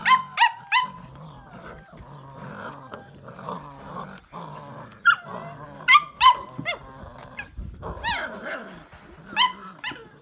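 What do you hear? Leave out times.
Six-week-old Belgian Malinois puppies yipping and growling as they tug at a cloth in play. Short high-pitched yips come in clusters.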